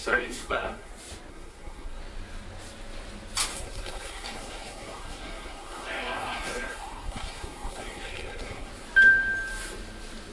beijing, business centre, aufzüge
beijing cityscape - elevator in a big business building - place maybe not located correctly
international city scapes - social ambiences and topographic field recordings
24 May, 17:52